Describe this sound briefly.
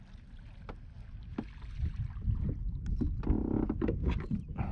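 A hooked bass splashing and thrashing at the surface beside the kayak as it is reeled in.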